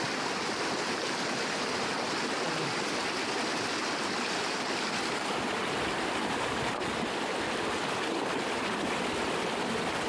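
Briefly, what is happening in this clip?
Steady rush of river water flowing over rocks, with a few faint knocks now and then.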